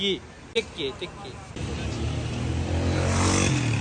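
A motor vehicle's engine passing close by on the street, starting about two seconds in, rising slightly in pitch and growing louder to a peak near the end.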